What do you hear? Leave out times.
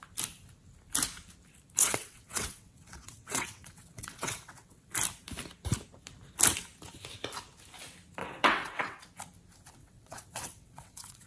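Hands squeezing, stretching and folding soft slime, making irregular sticky clicks and crackles.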